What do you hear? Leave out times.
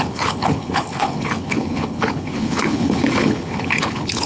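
Close-miked chewing of rasgulla, soft syrup-soaked cheese balls.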